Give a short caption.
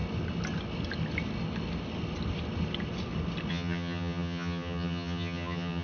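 Liquid trickling and dripping into a large pot, with many small scattered drips over a steady background hum.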